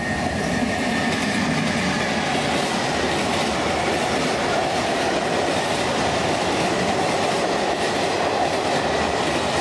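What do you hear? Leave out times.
A freight train of tank wagons hauled by an electric locomotive passes close by with a steady rumble and clatter of wheels on the rails.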